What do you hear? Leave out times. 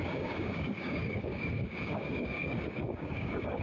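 Steady rumbling travel noise from a vehicle moving alongside a passenger train on a parallel track, the train's running and the road noise mixed together.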